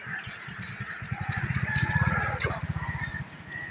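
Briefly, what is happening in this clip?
Waterfowl calling in short honks.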